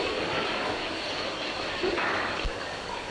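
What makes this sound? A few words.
cricket ball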